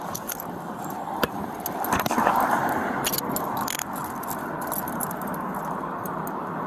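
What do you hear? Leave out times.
Metal handcuffs being put on a person's wrists: a scattered run of sharp metallic clicks and jingling as the cuffs ratchet shut.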